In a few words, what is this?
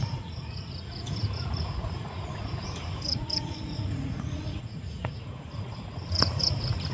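rooster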